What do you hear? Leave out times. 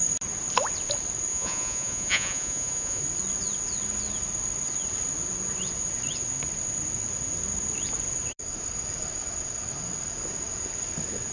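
Steady high-pitched insect chorus, with a few faint clicks and chirps scattered through it.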